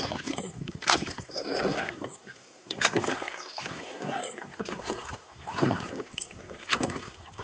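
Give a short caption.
Oars of a small rowboat dipping and pulling through lake water, giving repeated splashes.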